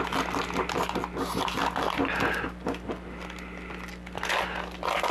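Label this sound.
card pack wrapper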